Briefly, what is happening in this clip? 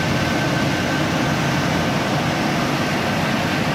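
Touchless car wash dryer blowers running steadily at full power: a loud, even rush of air with a faint steady whine.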